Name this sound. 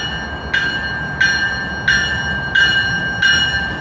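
train bell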